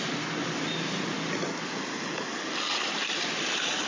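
Steady outdoor background noise, with a few faint rustles near the end.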